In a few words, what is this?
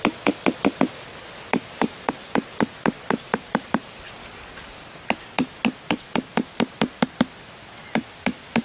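hammer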